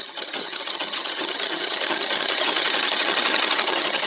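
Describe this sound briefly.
Hand-cranked sewing machine stitching.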